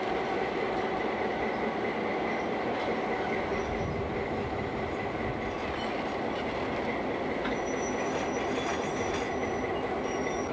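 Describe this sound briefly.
Burlington Northern diesel locomotives rolling slowly past, their engines running steadily with wheels clicking over the rail joints.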